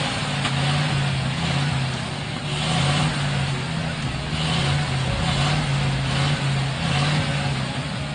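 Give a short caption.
Engine of a loaded Ural 6x6 truck running under load as it crawls over soft forest ground, its note rising and falling with the throttle.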